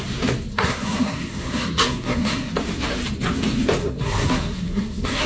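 Rubber-gloved hands kneading and rubbing a fishing net in a basin of tung oil and gasoline, an irregular wet rubbing with a few sharp clicks; the net is being worked so its lines soak up the oil.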